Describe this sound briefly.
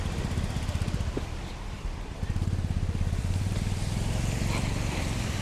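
Road traffic on a rain-wet street.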